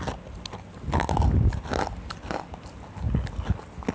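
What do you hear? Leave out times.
Close-up crunching of dry, fully roasted nkumt chunks being bitten and chewed.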